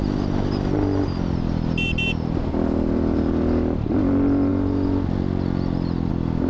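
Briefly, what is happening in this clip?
KTM RC 390's single-cylinder engine through a full-system Akrapovic exhaust, under way. It rises in pitch under throttle and drops back sharply several times, as with gear changes.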